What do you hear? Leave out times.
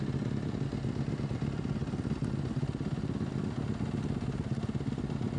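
Yamaha YZ250F four-stroke motocross bike engine.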